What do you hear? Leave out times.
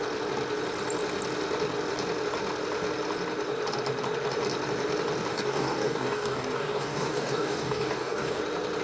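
PM-727 vertical milling machine running with a roughing end mill cutting into the workpiece: a steady motor hum over the noise of the cut.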